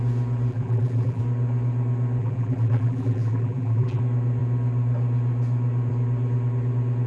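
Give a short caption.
Sharp Carousel SMC0710BW 700-watt countertop microwave oven running while heating food: a steady low electrical hum with a slight fast wavering in level.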